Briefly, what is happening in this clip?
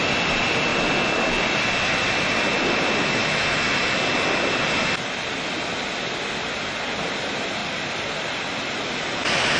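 Steady, loud rushing noise of running machinery with a faint high whine, like blowers or pumps running in an exhibition hall.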